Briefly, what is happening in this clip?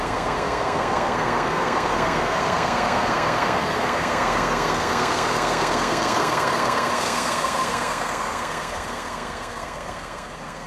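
Class 168 Clubman diesel multiple unit passing.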